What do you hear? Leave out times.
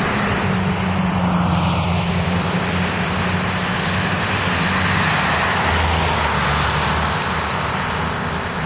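Road traffic on a busy street: car and bus engines running under steady tyre noise that swells and fades several times as vehicles pass.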